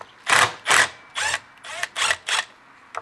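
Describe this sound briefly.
Compact cordless screwdriver whirring in about six short bursts in quick succession, backing out the screws of a plate on a chainsaw.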